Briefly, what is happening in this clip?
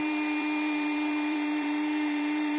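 Electric rotary tool with a grinding stone running at about 18,000 rpm.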